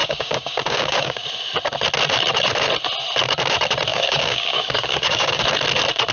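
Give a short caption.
Gutter vacuum sucking through its nozzle: a steady rushing hiss with a high whine, broken by crackling and rattling as moss and debris are drawn into the hose.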